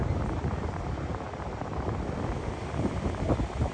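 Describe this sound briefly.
Wind gusting on the microphone over a steady rush of ocean surf on the beach.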